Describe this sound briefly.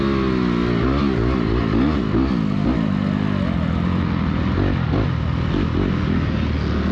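Motocross dirt bike engine at racing speed, heard on board, its pitch climbing and dropping again and again as the throttle is opened and shut through the turns and gear changes.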